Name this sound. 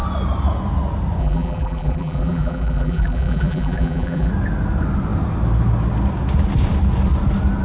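siren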